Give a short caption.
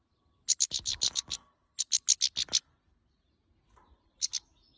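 Caged female European goldfinch giving bursts of rapid, sharp high calls in about six runs, agitated at the camera.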